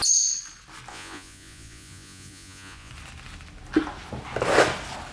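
A male peach-faced lovebird in breeding condition gives one short, shrill chirp just after the start. About four seconds in come a few short, scratchy rustling sounds.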